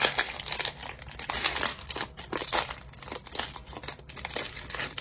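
Trading-card pack wrapper crinkling in irregular crackles as it is slowly worked open by hand.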